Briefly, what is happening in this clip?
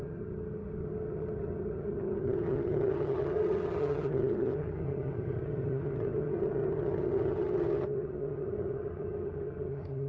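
Porsche 911 Carrera GTS Hybrid's 3.6-litre flat-six engine and exhaust under hard track driving, its pitch rising and falling through revs and gear changes.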